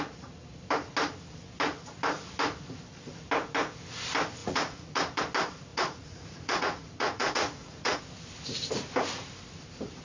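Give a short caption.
Chalk writing on a blackboard.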